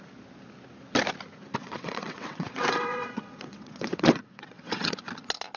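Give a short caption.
Cardboard toy box and plastic packaging being handled and opened: irregular clicks, rustling and crinkling.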